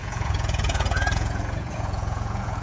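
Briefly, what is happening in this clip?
Diesel tractor engines running steadily while a front-loader tractor works the loader, with a deep rumble that rises and falls a little.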